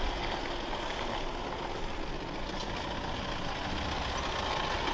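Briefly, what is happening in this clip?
A vehicle running, with a steady hiss of road and engine noise.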